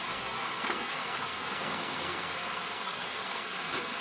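Shallow stream rushing over rocks: a steady wash of water noise, with a short knock about a second in.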